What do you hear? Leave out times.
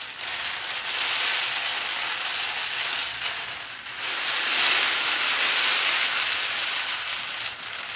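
Homemade extra-long cardboard-tube rainstick being tipped end over end: a steady rushing trickle as the filling falls through the aluminium-foil coil inside.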